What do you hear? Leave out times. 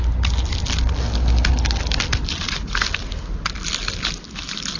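Hand tools cutting and prying at a sewing machine's casing to get a cover off: a long run of irregular clicks, crackles and scrapes.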